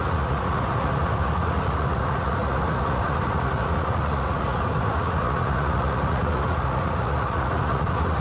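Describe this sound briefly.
6Dg diesel shunting locomotive running steadily as it moves slowly through the yard, with a low engine drone and a thin, steady high whine.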